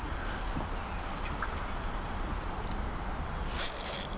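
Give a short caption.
Steady low rumble on the body-worn camera's microphone.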